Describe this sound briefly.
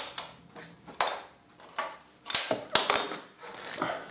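A spanner clicking and tapping against a tight nut on a motorcycle's sump plate as it is fitted and worked.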